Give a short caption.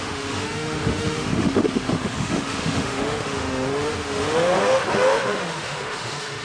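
Snowmobile engines running and revving as the sleds ride around, the engine pitch rising and falling with the throttle.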